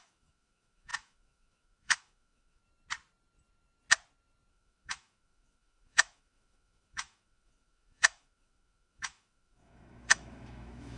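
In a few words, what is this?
clock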